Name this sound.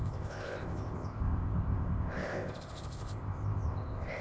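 breathing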